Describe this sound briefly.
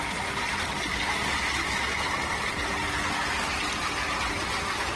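A swim spa's jets running: steady churning water with a low hum from its pump.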